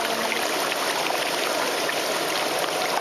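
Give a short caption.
Freshwater stream rushing steadily over rocks.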